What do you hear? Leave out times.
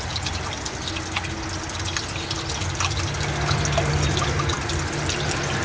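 Small water fountain spout dripping and trickling steadily, with many small drops falling throughout.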